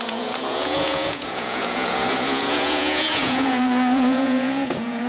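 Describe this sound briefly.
Suzuki Swift rally car engine revving hard.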